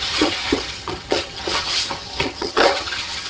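Broom bristles brushing and scuffing over rubber floor matting as a piece of paper is swept along, in soft, irregular strokes, with one louder brief scrape about two and a half seconds in.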